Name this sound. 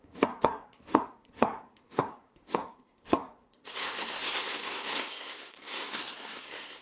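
knife chopping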